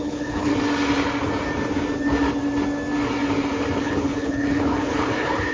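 Build-A-Bear fluff-stuffing machine running: its blower gives a loud, steady droning hum with an airy rush.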